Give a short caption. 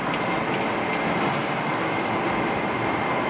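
Railway turntable turning under a locomotive: a steady mechanical running noise with a constant high whine, unchanging throughout.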